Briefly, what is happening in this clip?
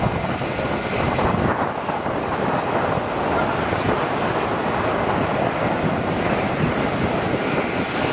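Steady jet-engine noise from a Gulfstream twin-engine business jet rolling along the runway.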